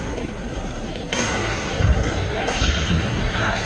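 Badminton rackets striking shuttlecocks on the courts of a large hall: a sharp crack about a second in and another near the end. Between them are dull thuds of footfalls on the court floor, under echoing voices.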